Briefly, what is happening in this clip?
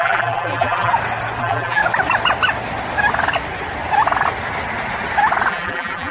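Domestic turkey gobbling at its own reflection, with the tail fanned in display.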